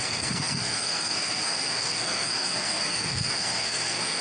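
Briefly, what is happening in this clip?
Late-summer night insect chorus of crickets.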